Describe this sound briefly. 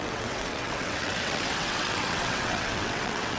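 Busy street traffic: a steady rumble of cars and buses passing on the road.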